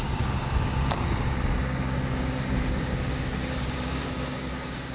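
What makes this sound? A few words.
tractor engine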